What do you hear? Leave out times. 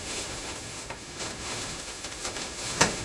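Household items being handled.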